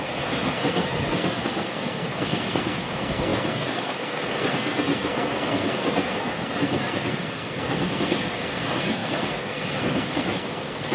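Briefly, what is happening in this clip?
A long freight train of container flat wagons behind a JR Freight EF210 electric locomotive passes at speed. Its wheels clatter continuously over the rail joints in a steady clickety-clack.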